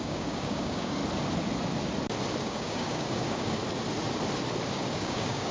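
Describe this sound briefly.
Water pouring over a concrete canal weir.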